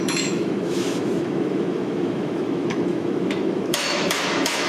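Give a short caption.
Hammer driving chisels and punches into a glowing-hot steel bar on an anvil: rapid, evenly spaced metal-on-metal strikes in long runs, broken by brief pauses as the tool is repositioned. A steady low rumble runs underneath.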